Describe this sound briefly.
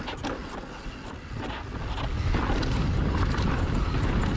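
Wind rushing over the camera microphone as a mountain bike descends a rocky dirt trail, with the tyres crunching and the bike clattering over bumps in many short knocks.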